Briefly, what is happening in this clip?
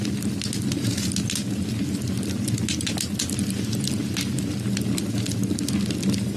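Irregular sharp crackles and clicks over a steady low rumble.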